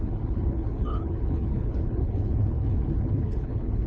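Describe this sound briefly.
Steady low rumble and hum of a moving car, heard inside the cabin, with scattered small clicks and a few short high chirps.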